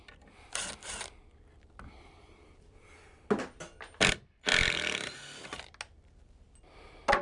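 Ryobi cordless drill driving screws into a wooden 2x4 in short bursts, about half a second in and again around four and a half seconds in, with a few sharp knocks between.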